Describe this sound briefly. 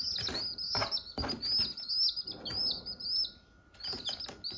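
Day-old chicks peeping.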